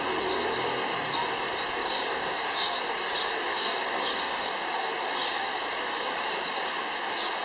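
Small birds chirping: short high chirps coming a couple of times a second at irregular spacing, over a steady background hiss with a few faint steady tones.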